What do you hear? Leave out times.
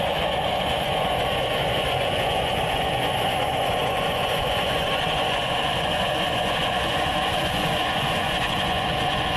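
Compressed-air waste-oil burner firing: a steady, continuous roar and hiss of the atomising air and flame.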